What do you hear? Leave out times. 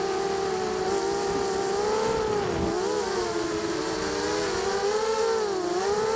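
ZMR 250 racing quadcopter's brushless motors and propellers whining in flight, heard from on board.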